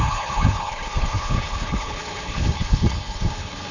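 Compressed air hissing steadily into the rear air-ride suspension bags through the leveling valve as the suspension comes up out of the dump position, with irregular low thumps underneath.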